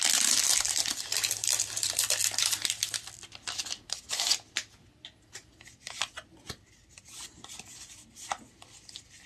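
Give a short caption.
Foil booster-pack wrapper crinkling and being torn open by hand.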